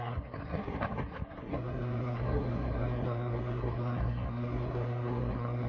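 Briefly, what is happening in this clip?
Steady low drone of a hydraulic forging press's power unit running.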